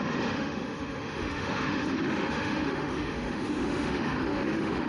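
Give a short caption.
Loud jet engine noise from a Bombardier Global Express business jet's two rear-mounted turbofans as it rolls out along the runway after landing.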